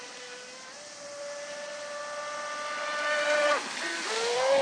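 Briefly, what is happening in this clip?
3060kv water-cooled brushless inrunner motor of an RC speedboat, a high steady electric whine at full throttle, with the hiss of spray.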